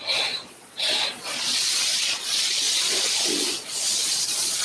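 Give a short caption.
Soft rubbing and rustling of clothing and hands as a seated person shifts and lowers their hands. Two short swishes come first.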